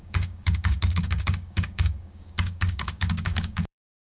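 Typing on a computer keyboard: a quick, irregular run of keystrokes with a short pause in the middle, stopping abruptly near the end.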